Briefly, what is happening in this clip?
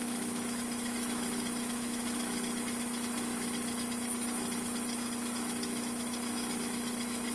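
Clausing 8520 vertical milling machine running.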